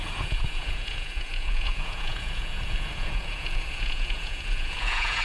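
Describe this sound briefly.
Kick scooter rolling fast down a steep paved hill: a steady rush of wheels on asphalt with wind on the microphone.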